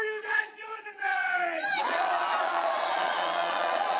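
A long shouted call from one voice, its pitch sliding down, then about two seconds in a large crowd of scouts answers with a loud, sustained yell together.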